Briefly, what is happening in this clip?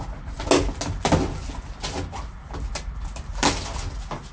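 Sealed cardboard trading-card box being picked up and turned over in gloved hands, with rustling and scraping and several sharp knocks of the box against the table.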